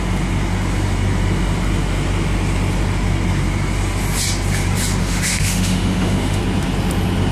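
A steady low hum with a few short, light clicks about four and a half to five and a half seconds in.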